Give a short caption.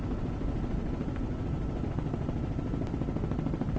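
Helicopter rotor and engine noise heard from on board: a steady, rapid low chop with a thin steady whine above it.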